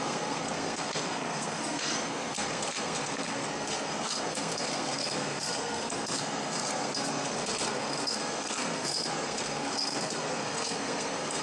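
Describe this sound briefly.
Scattered light metallic clicks and small high pings as T27 Torx bolts are backed out of and lifted from the aluminium valve body of a ZF5HP24 automatic transmission.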